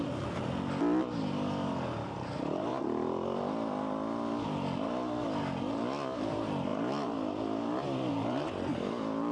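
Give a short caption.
Dirt bike engine under hard riding, revving up and dropping off again and again as the throttle is opened and closed around a motocross track, rising and falling in pitch many times. Heard up close from a camera on the rider.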